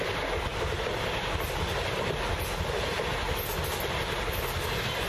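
Deutsche Bahn ICE high-speed electric train running past at speed: a steady rush of wheels on rail and air.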